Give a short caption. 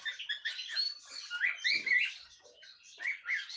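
Canaries chirping: a steady, irregular stream of short, quick call notes, many of them rising in pitch.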